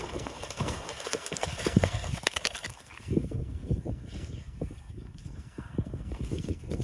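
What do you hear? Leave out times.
A black Labrador playing at the water's edge: irregular splashing and rustling movement.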